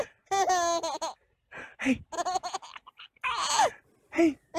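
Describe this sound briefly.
Baby laughing in a string of short bouts with brief pauses between.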